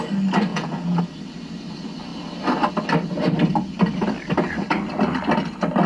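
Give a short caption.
A vehicle engine starting and running with a steady low hum.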